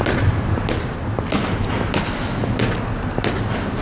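Boot heels striking concrete at an even marching pace, one sharp step about every 0.6 s.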